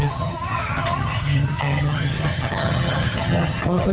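Indistinct voices in the room and people moving about, with light clinks and knocks as something is shifted, as when an instrument is being brought forward and set down. A louder voice comes in near the end.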